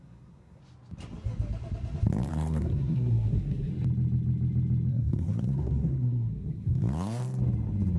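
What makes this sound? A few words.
car engine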